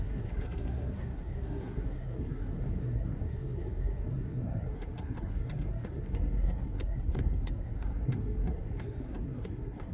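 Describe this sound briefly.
Steady low rumble of a Mercedes-Benz car driving on a wet road, heard from inside the cabin.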